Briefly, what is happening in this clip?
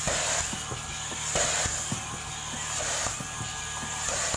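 Upholstery-cleaning machine running steadily, its suction drawn through a hose and a hand upholstery tool.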